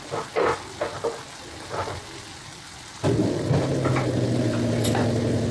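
Chicken simmering in a pan, sizzling faintly, with a few soft clicks. A little over three seconds in, a steady mechanical hum with a low drone starts and keeps going.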